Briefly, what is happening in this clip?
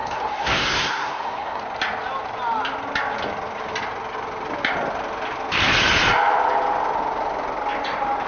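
Night city street ambience.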